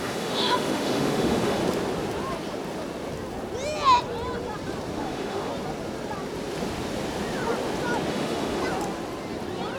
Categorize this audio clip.
Soundscapes > Urban